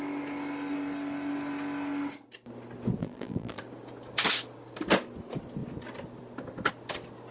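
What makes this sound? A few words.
rivet gun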